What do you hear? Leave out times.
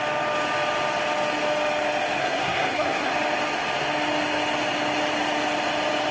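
CNC router spindle running steadily with a 4 mm bit cutting into plywood, giving a steady high tone over the cutting hiss.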